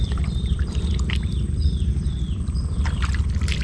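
A bird calling in a quick run of short, high, falling chirps, over a steady low rumble.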